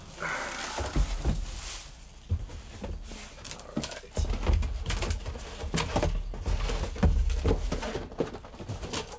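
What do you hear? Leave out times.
Cardboard box flaps and a plastic bag rustling and crinkling as an RV roof fan assembly is lifted out of its box and unwrapped, with occasional dull thumps of the box and fan on a table.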